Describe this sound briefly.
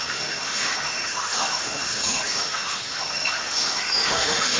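Steady hiss of outdoor background noise with faint high steady tones.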